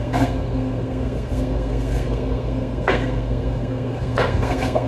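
Kitchen knife peeling the skin off a piece of fresh ginger on a cutting board, with a few short scrapes and taps of the blade against the board, over a steady low hum.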